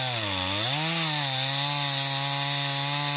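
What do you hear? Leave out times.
Two-stroke chainsaw held at full throttle cutting through a hedge stem near its base, its pitch wavering as the chain bites.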